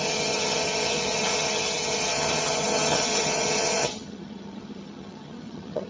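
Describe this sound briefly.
AC TIG welding arc on aluminium tube and hull, a steady buzz.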